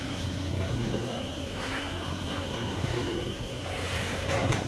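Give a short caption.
Large belt-driven flatbed cylinder printing press running.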